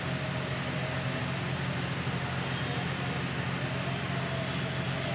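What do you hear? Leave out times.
A steady low hum under background noise.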